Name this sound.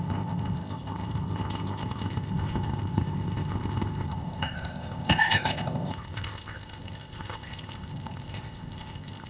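pouring water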